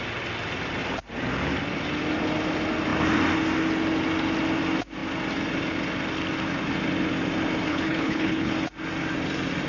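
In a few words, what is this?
engine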